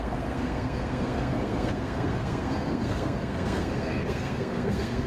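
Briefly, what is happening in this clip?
Norfolk Southern GE Evolution Series diesel locomotives, an ES44DC and an ET44AC, pass close by with a freight train.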